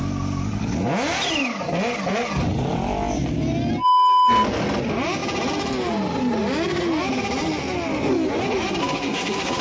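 Superbike engines revving over and over, the pitch climbing and dropping in quick succession after a brief steady idle. About three and a half seconds in, a short, loud, steady beep with a moment of silence around it cuts across.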